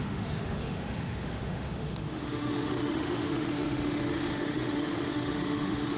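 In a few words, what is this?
engine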